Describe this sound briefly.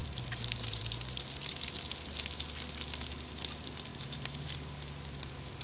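Small wood campfire crackling with many irregular sharp pops, and fish fillets starting to sizzle on a pop can set over the flames.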